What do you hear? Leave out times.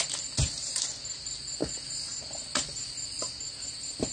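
Machete chopping into cassava stalks and roots.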